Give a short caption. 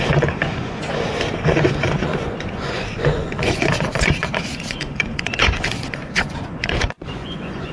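Handling noise.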